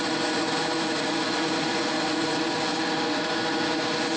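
Airbrush spraying paint with a steady hiss of air over a continuous motor hum from the spray booth's equipment. The high hiss breaks off for a moment about two and a half seconds in, then again for about a second, as the trigger is eased off.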